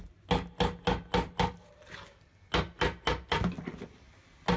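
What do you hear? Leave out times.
Mallet blows on the metal housing of an old ENDO spring balance, striking to work the seized casing apart.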